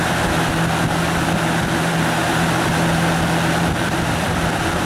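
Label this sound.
box fan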